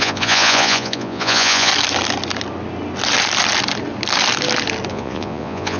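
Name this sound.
food wrapper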